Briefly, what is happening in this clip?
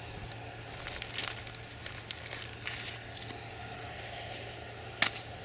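Rustling through long grass and nettles with scattered sharp clicks and crackles, from movement and handling while following a pheasant on foot.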